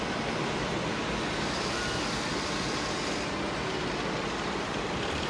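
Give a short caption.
Steady rushing of surf and wind, with the high whine of a HUINA remote-control toy excavator's electric motors starting and stopping in several stretches as it works the boom and bucket.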